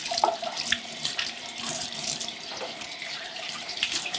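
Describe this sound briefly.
Kitchen tap running into a stainless steel sink as dishes are washed under the stream by hand, with many short clinks and knocks from the dishes being handled.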